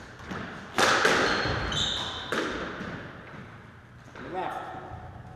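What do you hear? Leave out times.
Squash rally in an enclosed court.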